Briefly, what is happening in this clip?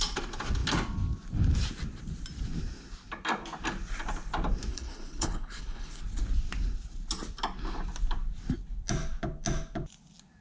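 Metal hand tools clinking and knocking, with irregular clanks and handling noise.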